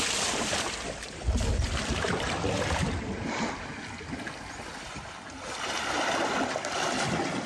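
Water sloshing and splashing as elephants move in a waterhole, with gusts of wind rumbling on the microphone.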